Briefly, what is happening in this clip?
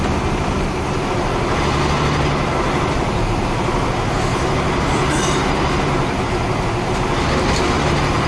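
Caterpillar 3406 inline-six diesel in a 1994 Ford L9000 truck running under way down a farm lane, its engine note rising and falling several times as the revs change.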